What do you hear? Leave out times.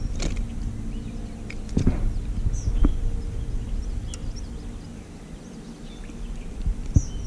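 A few scattered knocks and taps on the plastic hull of a sit-on-top kayak as a small bass is handled and unhooked, over a low steady rumble. Faint bird chirps come and go.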